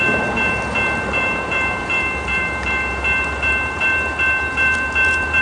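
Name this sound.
railway bell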